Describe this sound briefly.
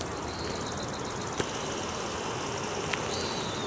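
Honeybees buzzing at a hive entrance as they fly in and out, a steady hum.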